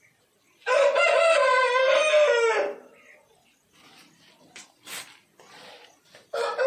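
Aseel roosters crowing: two long crows, one starting about half a second in and lasting about two seconds, the other starting near the end.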